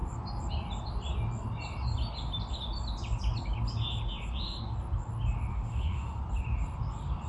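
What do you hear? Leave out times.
Small birds chirping, many short calls in loose bursts, over a low steady rumble.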